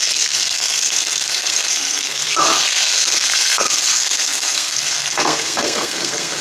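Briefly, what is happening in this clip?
Spice-coated sweet pumpkin slices shallow-frying in hot oil, sizzling steadily. A spatula scrapes and taps against the pan a few times as the slices are turned.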